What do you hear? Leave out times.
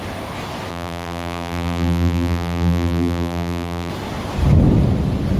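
Tropical thunderstorm: rain falling steadily with thunder rumbling low underneath.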